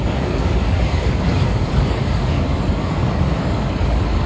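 Autorack freight cars rolling past: a steady, heavy rumble of steel wheels on the rails with no engine tone.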